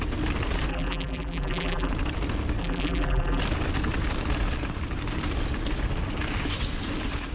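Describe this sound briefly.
Mountain bike ride noise on a bike-mounted or body-mounted action camera: steady low wind buffeting and rumble, with frequent clicks and rattles from the tyres and bike over the dirt and gravel trail.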